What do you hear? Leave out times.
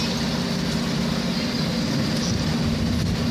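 Demolition machine's engine running steadily.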